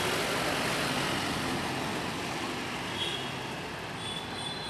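Street traffic noise: an even wash of road noise, loudest at the start and slowly easing off. Faint thin high-pitched tones and a few short high chirps come in during the second half, and a sharp click sounds at the very end.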